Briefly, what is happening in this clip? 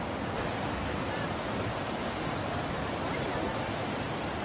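Mountain river rushing over rocks and rapids: a steady, even rush of whitewater.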